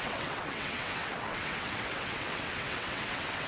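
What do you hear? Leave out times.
Steady, loud hiss on the onboard recording of a Bixler RC plane in flight, unchanging throughout, with no motor whine standing out.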